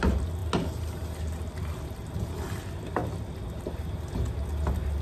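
Akabare chillies cooking in oil and lemon juice in a non-stick frying pan, stirred with a wooden spoon: a soft wet sizzling and bubbling, with a few knocks of the spoon against the pan.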